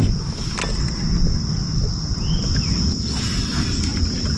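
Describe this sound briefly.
Insects buzzing in a steady high-pitched drone.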